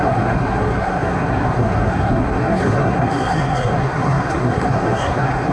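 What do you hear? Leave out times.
A tram running along the track, heard from the driver's cab: a steady rumble of wheels and motors, with scattered clicks as it passes over rail joints and points. A faint wheel squeal comes and goes through the curves.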